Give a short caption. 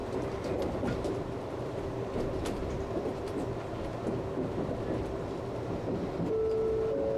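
Nankai 30000 series electric train pulling away from a standstill and accelerating, heard from behind the driver's cab.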